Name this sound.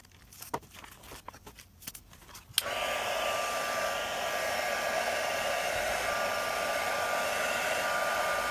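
heat gun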